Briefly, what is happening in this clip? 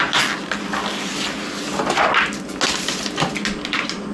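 Heat transfer vinyl being weeded by hand.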